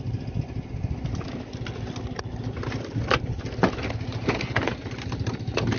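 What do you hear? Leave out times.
A small engine runs steadily at idle throughout.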